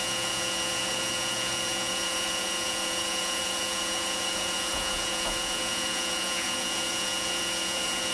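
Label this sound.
CNC mill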